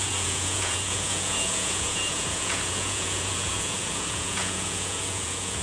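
Rice combine harvester running steadily while cutting through the crop: a constant low engine drone with an even hiss from the machinery over it, and a few faint clicks.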